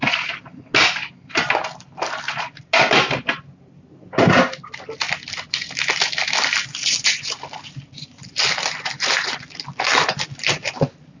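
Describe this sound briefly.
Hands opening a cardboard box of hockey cards and handling the foil wrapping of the pack inside: a string of sharp snaps, clicks and taps with short pauses between them.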